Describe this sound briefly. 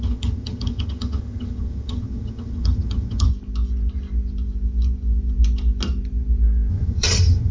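Scattered clicks and knocks of plug pins and a valve being handled on a valve tester's plug-board, over a steady low hum.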